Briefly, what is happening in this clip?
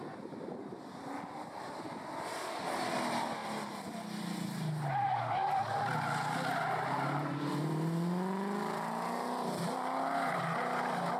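Race car engines revving hard, their pitch climbing and falling again and again through gear changes and lifts off the throttle, with tyres squealing and skidding.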